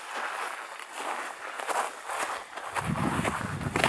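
Footsteps crunching on a frosty forest trail, about two steps a second. A low rumble comes in about three seconds in.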